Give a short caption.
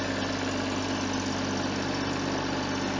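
Farmtrac 26H compact tractor's diesel engine running steadily while the tractor moves a boat trailer, with an even, unchanging pitch.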